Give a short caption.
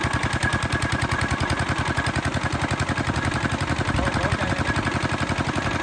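Small engine running steadily with a rapid, even putt-putt firing beat, powering a cable-winch oil-drilling rig.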